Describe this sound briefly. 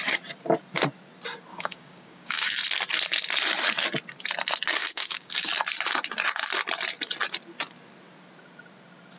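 Trading cards handled and flicked with a few sharp clicks.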